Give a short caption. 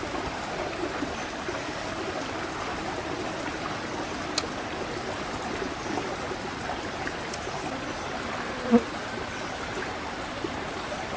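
Shallow stream running over rocks, a steady rush of water, with a few short sharp clicks scattered through it.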